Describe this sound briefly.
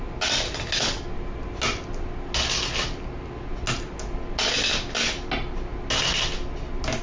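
Go stones placed one after another on a board as the game's moves are replayed.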